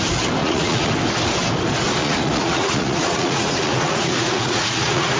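Automatic tunnel car wash spraying water and foam over a car, heard from inside the cabin: a steady loud rushing and splashing on the windshield and body.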